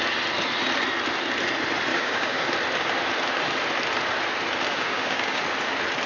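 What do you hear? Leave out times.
MTH O-scale model train, Long Island Rail Road DD1 electric locomotives pulling passenger cars, rolling along the track with a steady rumble and clatter of wheels on rail.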